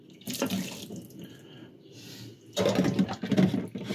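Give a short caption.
Washing up by hand in a stainless steel sink: water splashing and running as a plate, a metal pan lid and a non-stick saucepan are rinsed and scrubbed.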